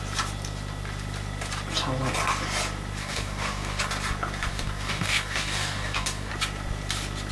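Handling of a printed card shoe: card and paper rustling with light taps and clicks as it is pressed down onto a cutting mat, irregular and quiet, over a steady low electrical hum.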